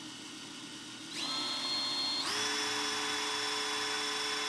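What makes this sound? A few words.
drill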